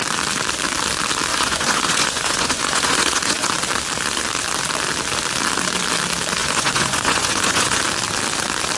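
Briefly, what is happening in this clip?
Steady outdoor ambience in a garden: an even hiss with fine crackling throughout, with no distinct events.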